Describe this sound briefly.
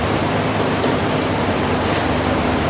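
Hot forge-welded cable-damascus cleaver blade being quenched in oil in an ammo can: a steady hissing sizzle as the steel cools in the oil.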